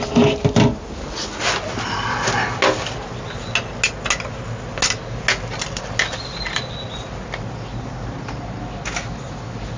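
Hand tools (a steel ruler, a spirit level and a marker pen) clicking and clinking against glazed ceramic wall tiles during marking out. There are a dozen or so sharp clicks in the first half, then only faint background with an occasional tick.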